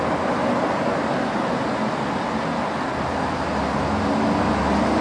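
Cabin sound of a 1996 Scania CN113CLL city bus: its 11-litre six-cylinder diesel runs at idle as a steady low drone. It gets slightly louder near the end.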